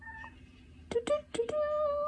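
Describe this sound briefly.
Double yellow-headed Amazon parrot vocalising: a few short clicks and squeaks.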